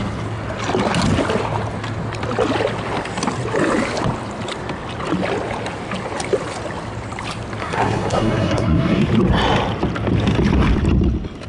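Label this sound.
kayak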